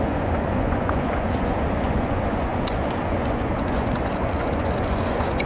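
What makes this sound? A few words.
fishing reel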